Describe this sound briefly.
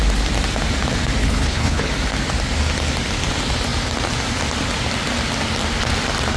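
Rain falling steadily, with many small individual drop ticks, over a steady low rumble.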